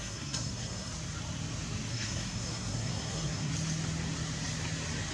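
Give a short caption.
Steady low hum of a running engine.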